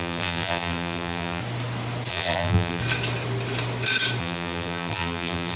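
Light clicks and clinks of paintbrushes being handled among paint tubes and tools on a table while a thinner brush is chosen. There are a few separate taps, the loudest about three and a half seconds in, over a steady low hum.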